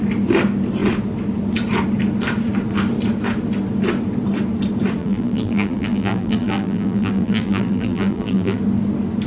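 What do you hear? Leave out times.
A person chewing and biting boiled vegetables close to the microphone: a run of small wet clicks and crunches. A few sharper clicks stand out.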